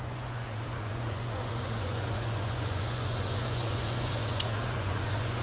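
Steady low motor hum with a wash of churning water, typical of a pond aerator running. One short tick about four seconds in.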